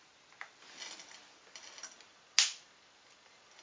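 Sharp snaps and crackles of sparking as a battery lead is touched to a starter motor on the floor, the loudest crack about two and a half seconds in; the starter does not spin. It is dead: three of its brushes are stuck, so they're probably not even making contact.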